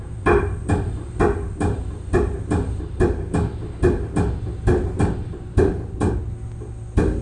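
Hydrostatic test pump stroking in a steady rhythm, a sharp clack about twice a second, as it builds water pressure in the test cylinder toward 1,000 psi.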